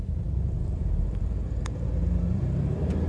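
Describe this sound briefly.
Subaru Impreza Sport 2.0i's flat-four boxer engine idling in park.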